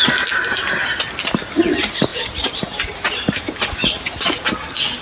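Footsteps on a brick-paved path, irregular hard clicks of shoes stepping briskly uphill, with a few short high bird chirps.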